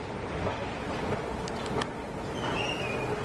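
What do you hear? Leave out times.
New York City subway train running through the station.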